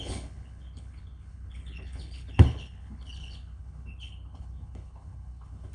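Short high bird chirps repeating in the background. Over them come three sharp clicks and knocks, the loudest about two and a half seconds in, as the plastic nozzle of a silicone sealant tube is trimmed with a blade.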